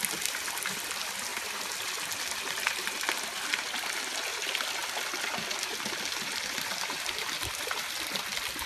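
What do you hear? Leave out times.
Running water trickling and splashing steadily, with many small drips and splashes over it.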